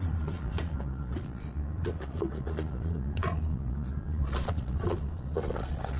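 Hands setting a small metal tin into a hole and scraping dry, loose soil back around it: scattered light scuffs and knocks, with one sharper knock about two and a half seconds in, over a steady low rumble.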